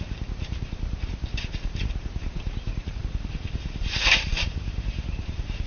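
Hands unwrapping a white foam packing sheet, with soft rustling and scratching throughout. There is one louder crinkle about four seconds in.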